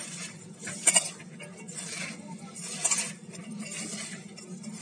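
Sliced onions being mixed by hand in a stainless steel bowl: a soft rustle of the onion slices, with sharp metallic clinks against the bowl about a second in and again near three seconds.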